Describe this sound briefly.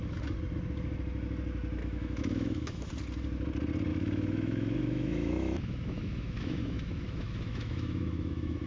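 KTM 990 Adventure S's V-twin engine running while riding, its note shifting pitch a few times with the throttle, with a few short knocks and rattles from the bike.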